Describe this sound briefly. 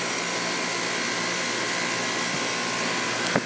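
Guardian 4-ton central air conditioner's outdoor condensing unit running: the condenser fan blowing air and the Bristol compressor humming steadily, with a few steady tones in the hum.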